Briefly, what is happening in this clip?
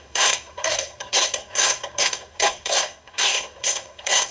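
Ratcheting hand tool working the hardware of an old Gibson Deluxe tuner on a guitar headstock.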